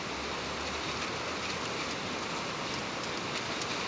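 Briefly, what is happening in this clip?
Heavy rain pouring steadily: a dense, even hiss with faint scattered ticks of drops striking.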